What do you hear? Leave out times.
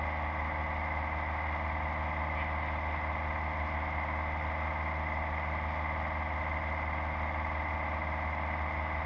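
Light single-engine airplane's piston engine and propeller droning steadily in flight, heard from inside the cabin.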